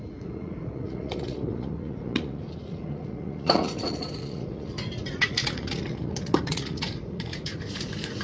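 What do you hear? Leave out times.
Aerosol spray paint can hissing in several bursts as black paint is sprayed onto paper, with sharp clicks and knocks of cans and caps being handled and set down on the table.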